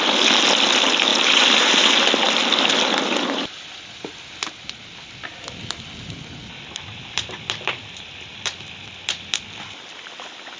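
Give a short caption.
Lamb frying in hot fat in a cast-iron kazan. Sharp crackles and pops come first.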